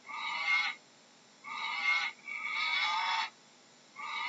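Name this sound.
animal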